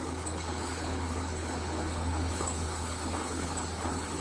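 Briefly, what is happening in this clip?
Metal lathe running steadily under power.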